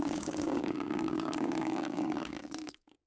Water being poured out into a plastic bucket
splash, trickle, stream, water, fluid, bottle, pouring, pour, filling, aqua, Liquid, bucket